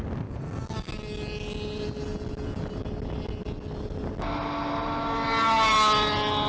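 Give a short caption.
Small two-stroke motorcycle engines revving hard through the gears: the pitch climbs, drops sharply at each shift and climbs again.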